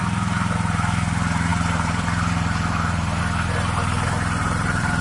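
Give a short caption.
Super MTZ walk-behind tractor's engine running steadily under load as it pulls a harrow through tilled soil.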